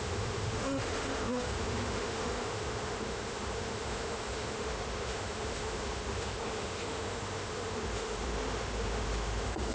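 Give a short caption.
A colony of honeybees buzzing steadily around an open hive.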